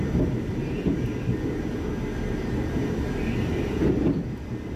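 R44 subway car running at speed, heard from inside the car: a steady rumble of wheels on the rails, with a few knocks from rail joints and a faint steady high whine.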